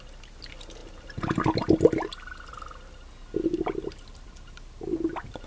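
Water sloshing and gurgling as a small plastic toy submarine is pushed under the water and fills, air bubbling out of it. There is a splashy burst about one and a half seconds in, then two short low glugs.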